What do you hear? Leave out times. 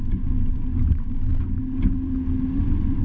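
Off-road truck driving fast on a sandy dirt trail, with a heavy low rumble of road and wind noise.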